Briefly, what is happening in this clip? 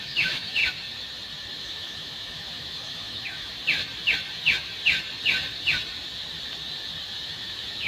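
Animal calls.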